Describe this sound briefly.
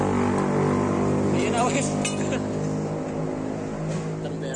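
A motorcycle engine running steadily and loudly.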